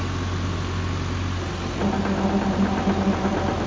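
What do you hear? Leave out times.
Kubota KX71-3 mini excavator's diesel engine running while its rubber track turns over the freshly replaced rollers, running smooth with no creaking from the retensioned undercarriage.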